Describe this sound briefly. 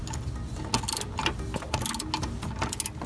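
Hand ratchet and socket clicking in quick runs of pawl clicks as a bolt is turned, with short pauses between strokes.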